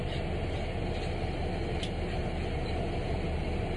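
Freightliner dump truck's diesel engine idling steadily, heard from inside the cab, with a single brief click about two seconds in.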